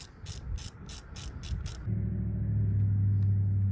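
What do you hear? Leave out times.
Socket wrench ratcheting in a quick even run of about eight clicks as 12 mm bolts at the handlebar clamp of a Suzuki DR200SE are backed out after being broken loose.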